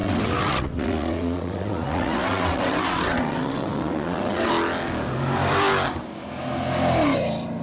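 Loud car engines revving and accelerating, the pitch climbing and dropping back about five times, with a steadier engine note over the last two seconds.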